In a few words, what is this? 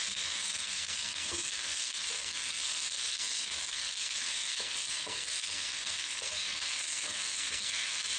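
frying meat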